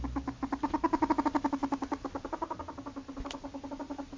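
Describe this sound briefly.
Ferret dooking.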